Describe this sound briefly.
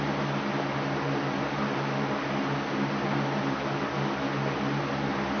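Fan running steadily: an even, unchanging airy hiss with a low hum beneath it.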